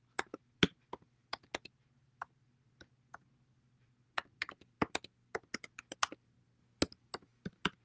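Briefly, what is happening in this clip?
Typing on a computer keyboard: quick runs of key clicks with two brief pauses, over a faint steady low hum.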